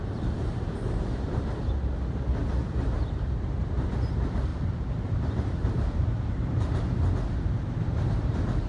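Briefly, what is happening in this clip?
NJ Transit electric push-pull passenger train of multilevel coaches rumbling steadily across a steel trestle bridge, with scattered sharp clacks from the wheels over the rail joints.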